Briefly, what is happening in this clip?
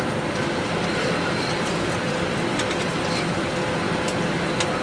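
Steady cabin noise aboard an Airbus A321 airliner on the ground: an even hum with a faint steady tone running through it.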